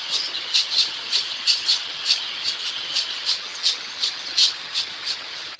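Long-handled stiff broom sweeping a paved road, short scratchy strokes at an uneven pace of about three a second, stopping about five seconds in.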